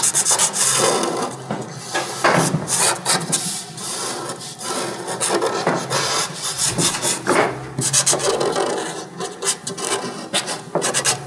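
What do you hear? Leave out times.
Pencil sketching on paper: rapid, irregular scratchy strokes of varying length.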